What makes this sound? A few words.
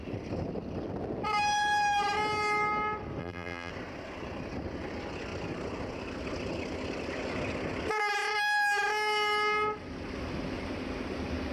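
freight train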